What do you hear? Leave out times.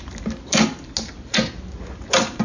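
Hands kneading and poking a large mass of glitter slime mixed with beads and foam pieces, making sticky squishes and sharp irregular clicks and pops.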